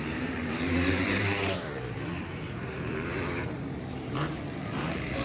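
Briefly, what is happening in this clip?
Motocross dirt bikes racing round a dirt track, their engines revving up and down as the riders work through the gears, rising and falling as each bike passes.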